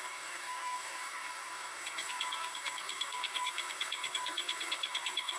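Sieg SX2P mini mill running a fly cutter, set at about 500 rpm, with a steady motor hum and whine. About one and a half seconds in, the cutter starts a light 5-thou pass into the metal and ticks evenly about eight times a second, once per revolution as its single cutting tip strikes the workpiece.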